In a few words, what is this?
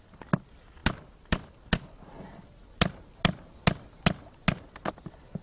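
wood knocking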